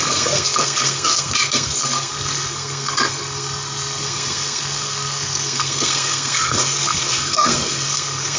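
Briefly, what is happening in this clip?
A metal spoon scraping and knocking against an aluminium pot as a tomato and curd biriyani masala is sautéed, sizzling while it cooks. The scrapes come irregularly all through, over a steady low hum.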